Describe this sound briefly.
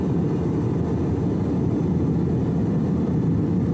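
Steady roar of jet engines and airflow heard inside the cabin of an Airbus A321-211 with CFM56 engines in flight.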